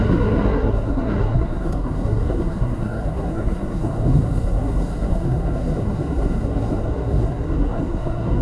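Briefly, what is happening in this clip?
Electric commuter train running at speed, heard from inside its rear cab: a steady rumble of wheels on rail with a constant hum, and occasional clicks over the rail joints.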